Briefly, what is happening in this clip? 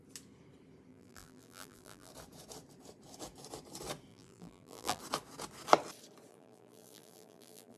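A spoon clinks a few times against a ceramic bowl.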